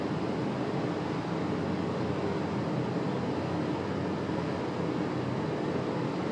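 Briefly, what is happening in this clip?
Steady hum and hiss of a Berlin U-Bahn small-profile train standing at the platform with its doors closed, its on-board equipment running, with a faint steady tone through it.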